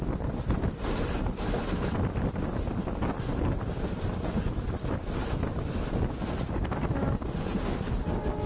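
A diesel-hauled Indian Railways train running, with a continuous loud rumble and heavy wind buffeting on the microphone. Near the end comes a short steady tone of several notes, about a second long.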